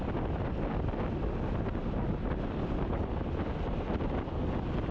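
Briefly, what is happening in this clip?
Road noise from a vehicle travelling along a street, its engine running under a steady rush of wind on the microphone.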